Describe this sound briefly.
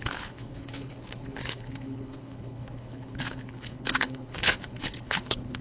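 A 3x3 Rubik's cube being turned by hand.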